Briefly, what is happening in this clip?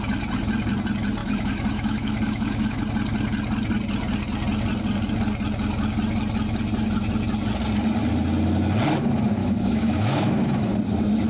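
Pontiac 326 V8 boat engine idling through open transom exhausts, water-cooled from a hose on the trailer.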